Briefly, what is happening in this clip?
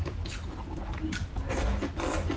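Mouth sounds of eating glass noodles: wet chewing clicks and smacks.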